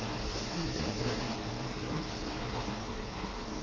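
N700A-series Shinkansen train (an original N700 converted to N700A spec) pulling out and passing close by, a loud steady rush of wheel, motor and air noise.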